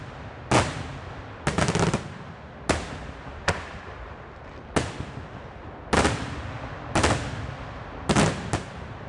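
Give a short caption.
Daytime fireworks.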